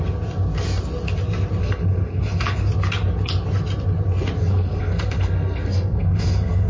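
Scattered light clicks and scratches of a Chihuahua puppy's claws on the wire bars of its playpen and the pad inside, over a steady low hum.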